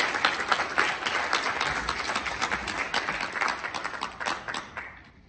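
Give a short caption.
Audience applauding in a hall.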